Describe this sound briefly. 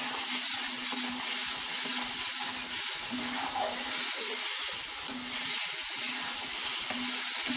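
Onions and ground masala paste sizzling in hot oil and ghee in a steel kadhai while being stirred with a spatula; the sizzle swells and fades with the stirring.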